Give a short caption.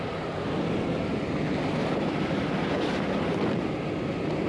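Heavy vinyl lumber tarp rustling and scraping as it is pulled and dragged across asphalt, over a steady mechanical hum, with a few sharp knocks.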